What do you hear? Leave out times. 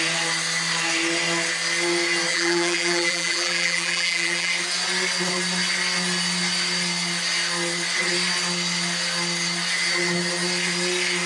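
Handheld corded power tool sanding back the painted roof of a Toyota Coaster bus, its motor running steadily with an even hum.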